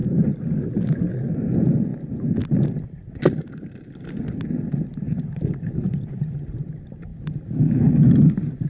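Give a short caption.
Muffled underwater sound of water moving around the camera: an uneven low rumble and sloshing that swells and fades, with a few sharp clicks.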